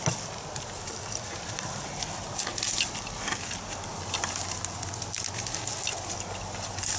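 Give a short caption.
Scattered metallic clicks and clinks of a steel trap cable and its quick-release fastener being handled, with rustling and crackling in dry grass.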